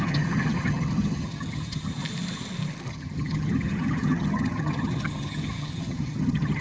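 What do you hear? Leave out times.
Scuba diver breathing through a regulator underwater.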